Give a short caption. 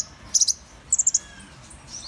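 Van Hasselt's sunbird calling.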